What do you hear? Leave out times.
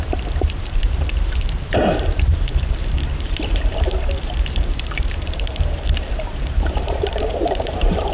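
Underwater sound heard through a camera's waterproof housing: a steady low rumble with scattered sharp clicks.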